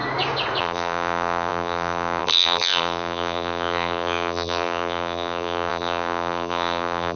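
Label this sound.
parakeet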